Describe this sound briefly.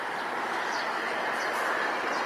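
Distant steady roar of a Boeing KC-767's twin turbofan engines as it climbs away after a touch-and-go, growing slightly louder.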